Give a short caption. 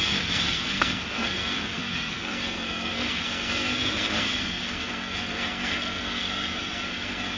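Dirt bike engine heard from on board while riding a grassy trail, its pitch rising and falling as the throttle is worked.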